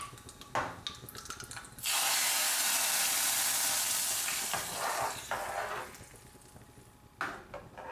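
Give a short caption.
Hot tempering oil with popped mustard seeds and curry leaves poured into a pot of sambar.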